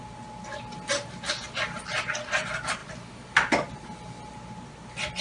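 Kitchen knife cutting through raw chicken on a wooden cutting board: a run of faint short crackles and scrapes, a sharper click a little past halfway, then more crackles near the end, over a faint steady hum.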